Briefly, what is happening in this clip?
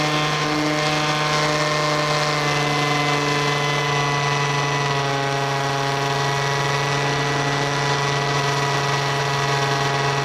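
An RC model airplane's motor, heard close up from a camera mounted on the plane, runs steadily at high power through takeoff and climb: a loud, even drone with many overtones.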